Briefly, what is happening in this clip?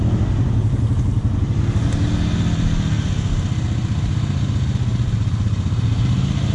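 ATV engines running at trail speed, a steady low drone.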